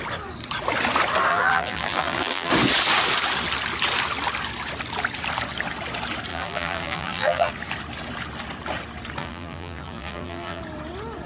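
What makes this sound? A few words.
dog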